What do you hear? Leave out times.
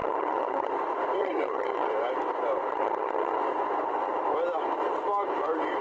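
Muffled, indistinct voices buried under a steady loud hiss. The sound is thin and tinny, with no bass, as picked up by an in-car camera's microphone.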